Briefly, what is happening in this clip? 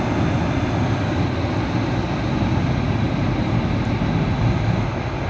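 Steady rush of air streaming over a glider in flight, heard inside the cockpit under the canopy.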